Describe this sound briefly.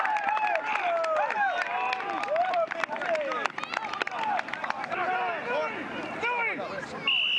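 Many voices talking and shouting over one another, with no single voice standing out.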